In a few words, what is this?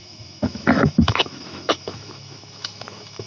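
boat knocks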